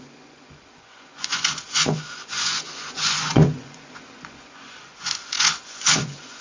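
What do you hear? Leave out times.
Sharpened billhook blade slicing through a crisp apple, each cut a short crunching tear, with several sharp knocks as the blade comes through onto the wooden log block beneath.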